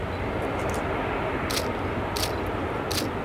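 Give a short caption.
Distant jet roar of a Boeing 747-8's four GEnx engines at take-off thrust as the jumbo rotates and lifts off, a steady rumble and hiss.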